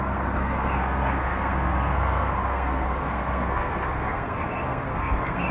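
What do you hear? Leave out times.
Steady outdoor background rumble and hiss.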